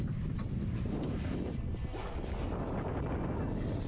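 Strong wind buffeting the microphone over the wash of open sea around a drifting boat, with a couple of light clicks in the first second.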